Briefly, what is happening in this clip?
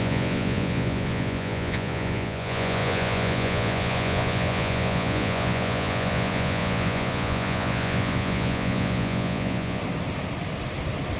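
Ocean surf breaking and washing onto the shore, a steady rushing noise heaviest in the low range.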